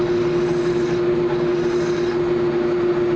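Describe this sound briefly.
Metal lathe running with a steady whine. After a break it spins up with a rising whine and runs steadily while the spinning part is worked by hand.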